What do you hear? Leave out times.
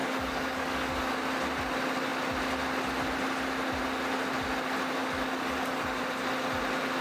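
Truck-mounted concrete pump and concrete mixer truck running steadily during a pour: a continuous diesel engine drone with a steady hum over a low, uneven rumble.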